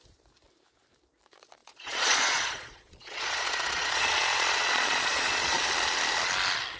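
SKIL SW1E3475CA 20V brushless cordless reciprocating saw cutting a branch. A short burst comes about two seconds in, then the saw runs steadily for about three and a half seconds before stopping near the end, with a faint steady motor whine under the blade noise.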